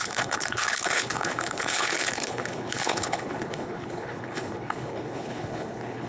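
Foil trading-card pack wrapper being torn open and crinkled in the hands, crackling in bursts over the first three seconds. It then dies down, with a single click near the end.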